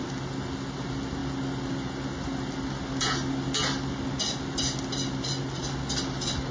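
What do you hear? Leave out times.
A cockatiel and a budgerigar pecking at seed on a hard tabletop.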